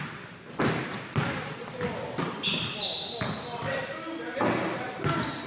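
Basketballs bouncing on a hardwood gym floor: several sharp, echoing bounces, the loudest a little over half a second in and about four and a half seconds in.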